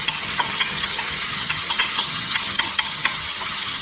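Onions frying in oil in a wok, sizzling with a steady hiss and irregular sharp pops and crackles, about three or four a second, as chunks of tomato are stirred in.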